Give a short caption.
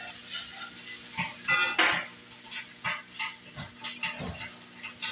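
Cookware clatter: a metal utensil knocking and scraping in a frying pan on the stove, with irregular clinks and clanks.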